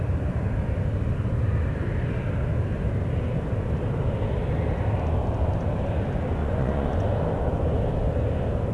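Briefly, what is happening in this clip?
Lockheed Martin F-35B's single F135 jet engine running as the fighter taxis and lines up.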